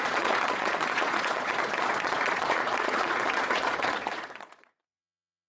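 Audience applauding, a dense clatter of many hands clapping. It fades out about four and a half seconds in, leaving silence.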